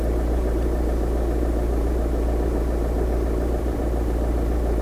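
Skoda Octavia engine idling steadily, heard from inside the cabin as a constant low hum.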